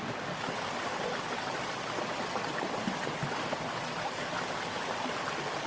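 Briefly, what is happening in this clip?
Forest stream running steadily.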